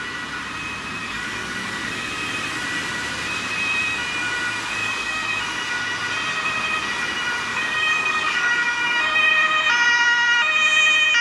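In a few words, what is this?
ambulance siren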